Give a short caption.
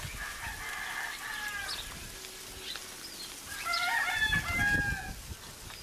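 Roosters crowing, four crows one after another, with hens clucking between them.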